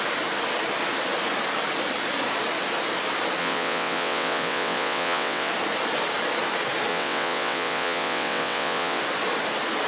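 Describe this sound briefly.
Shallow mountain stream rushing over a stony bed and a small riffle: a steady, even rush of water.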